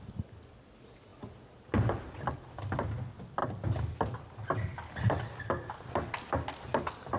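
Table tennis rally: the ball clicks sharply off the bats and the table in a quick, irregular run of hits and bounces, starting about one and a half seconds in after a quiet start.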